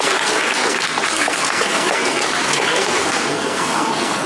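Audience applauding, many hands clapping at once, easing off a little near the end.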